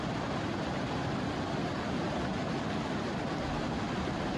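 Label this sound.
river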